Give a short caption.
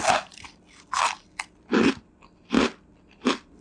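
Close-miked crunching and chewing of freeze-dried candy.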